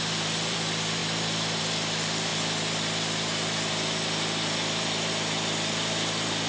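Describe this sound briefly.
Wood-Mizer portable band sawmill at work: its engine runs steadily while the band blade saws along a log, a constant mechanical noise throughout.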